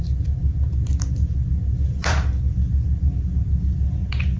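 Clear slime being worked in a plastic cup, giving faint sticky clicks, over a steady low hum. About two seconds in there is one sharp clack, then a smaller one near the end: the plastic cup set down on the counter.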